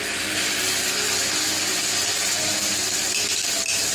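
Wet garlic and red-chilli paste hitting hot oil with cumin seeds in a small pan: a sizzle that starts suddenly as the paste goes in, then holds steady, with a few short clicks near the end. The water in the paste is spitting in the hot oil as it is tempered.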